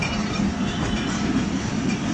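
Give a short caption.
Passenger train coach rolling on the rails as the train pulls away from a station, a steady rumble of wheels and carriage with faint clicks, growing louder as it gathers speed. Heard at an open coach door.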